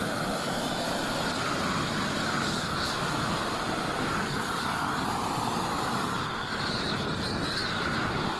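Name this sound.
roofing torch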